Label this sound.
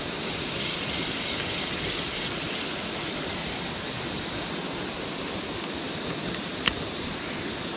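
ambient noise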